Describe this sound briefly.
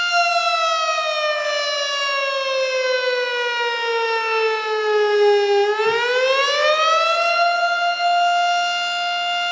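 Federal Signal STH-10 fire siren sounding its attack cycle, a loud wailing tone.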